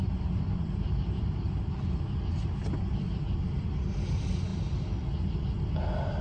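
Steady low rumble inside a car's cabin, with a faint hiss about four seconds in.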